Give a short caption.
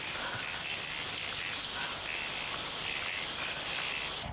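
Bush ambience of insects chirring steadily at a high pitch, with scattered short high chirps.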